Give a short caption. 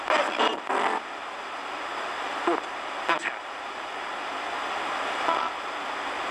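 RadioShack 20-125 portable radio run as a ghost box, sweeping through stations.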